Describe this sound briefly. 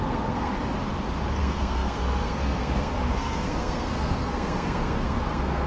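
City street traffic: cars and other vehicles running and passing close by, heard from a moving bicycle.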